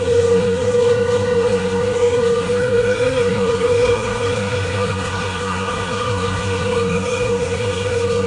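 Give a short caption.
Electric motor of a powered motorcycle lift running steadily as it tilts a motorcycle up, a constant whine over a low hum.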